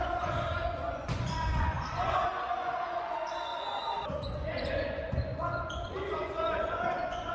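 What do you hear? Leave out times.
Players and spectators calling and shouting in a large gymnasium during a volleyball rally, with the sharp knocks of the ball being hit scattered through.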